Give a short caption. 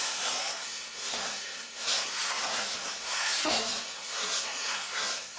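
Two grapplers rolling on mats: continuous shuffling, rubbing and thudding of bodies on the mat, mixed with heavy breathing and short grunts.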